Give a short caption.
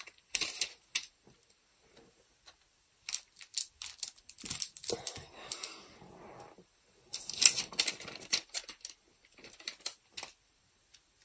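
Clear plastic cello hanger bags crinkling and rustling in short, quiet bouts as they are handled and sealed, with small taps and clicks between.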